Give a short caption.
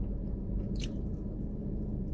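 A person chewing and biting teriyaki and General Tso's chicken with vegetables, close to the microphone, with scattered small clicks over a steady low hum inside a car.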